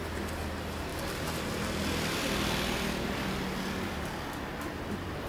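Road traffic noise, with one vehicle passing that swells and fades about two and a half seconds in, over a steady low hum.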